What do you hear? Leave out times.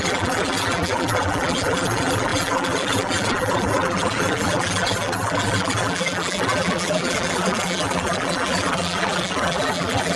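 Volvo tracked excavator travelling, its diesel engine running steadily under a continuous clatter of steel track links.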